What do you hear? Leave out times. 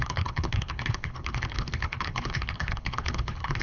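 Rapid typing on a Compaq-branded Cherry G80-1838HPU keyboard with vintage PCB-mounted Cherry MX Brown tactile switches and Cherry doubleshot keycaps: a dense run of key clicks.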